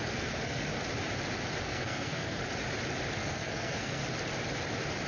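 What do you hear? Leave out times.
Steady rush of stream water pouring over a low weir.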